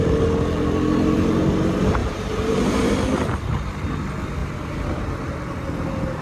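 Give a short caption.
Motorcycle engine running on the move.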